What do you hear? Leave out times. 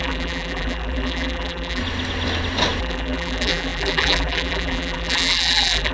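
Timberjack 1470D harvester at work, with a faint steady engine hum throughout.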